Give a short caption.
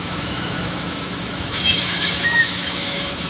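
Industrial machine running with a steady hiss and hum.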